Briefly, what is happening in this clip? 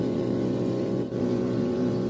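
Engine of a motorized outrigger boat running at a steady speed.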